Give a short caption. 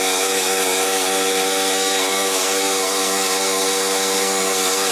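Forest Master FM6DD-MUL petrol chipper-shredder running steadily at full speed, its small petrol engine droning along with the whirr of the cutting rotor. Now and then the pitch briefly dips and wavers as green garden waste is fed in and shredded under load.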